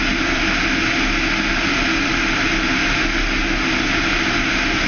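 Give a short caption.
Van's RV-7's 200 hp Lycoming IO-360-A1A four-cylinder engine and propeller running in flight, a loud, steady drone that holds constant throughout.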